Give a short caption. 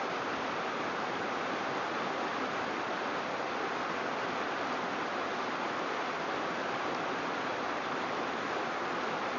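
Shallow rocky mountain stream pouring over small cascades and around boulders: a steady, unchanging rush of splashing water.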